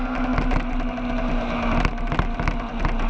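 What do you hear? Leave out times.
A vehicle engine running hard at high revs, its pitch rising and falling.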